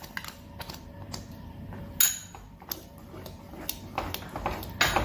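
Kitchen utensil sounds: scattered clicks and scrapes, with one sharp knock about two seconds in, then a wooden spoon stirring thick rice-and-milk phirni in a steel pan in quick repeated scraping strokes over the last couple of seconds.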